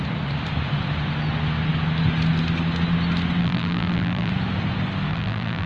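Outdoor traffic noise: a steady low engine hum from passing vehicles, strongest in the middle, over a constant hiss of road and wind noise.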